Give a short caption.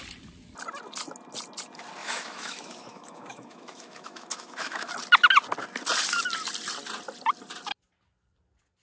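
Scratching and crunching in dirt and gravel with many small clicks, from a Shiba Inu digging after mice.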